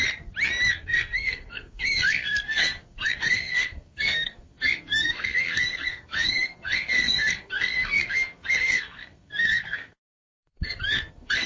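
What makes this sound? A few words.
beluga whale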